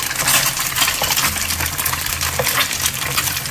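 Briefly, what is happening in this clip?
Eggs frying in oil in a non-stick pan, sizzling steadily, while a spatula scrapes and taps against the pan bottom in many short clicks as the eggs are moved.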